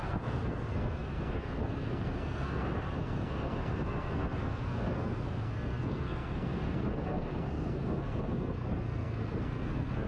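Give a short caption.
Motorcycle engine running steadily while riding in city traffic, over a heavy low rumble of wind on the microphone.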